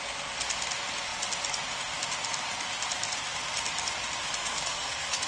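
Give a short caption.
HO-scale coal hopper cars rolling along model track, their small metal wheels running with a steady hiss and rapid clicking over the rail joints.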